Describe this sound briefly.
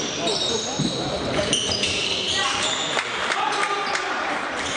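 Live basketball game in a sports hall: a ball bouncing on the wooden court, with players and spectators calling out in the hall's reverberant acoustics.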